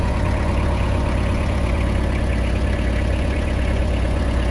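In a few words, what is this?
tractor engine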